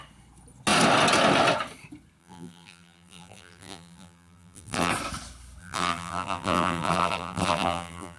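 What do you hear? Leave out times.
Crushed aluminium soda cans clattering and crinkling against each other as they are picked up and dropped into a cardboard box, in a string of short bursts.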